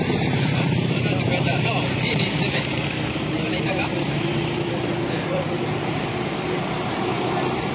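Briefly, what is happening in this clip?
Rally cars driving past at speed, engines revving up and down through gear changes, with spectators' voices.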